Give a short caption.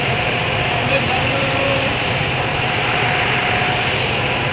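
A river ferry's engine running with a steady low hum under a constant hiss.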